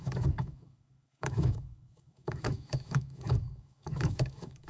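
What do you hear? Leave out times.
2002 Mercury Sable's automatic-transmission shift lever being moved through its positions over and over, its detents clicking and clunking with a low rumble.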